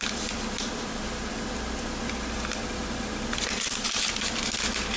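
Clear plastic packaging of satin hearts crinkling as it is handled: a few short crinkles near the start and a denser run of crinkles about four seconds in, over a faint steady hum.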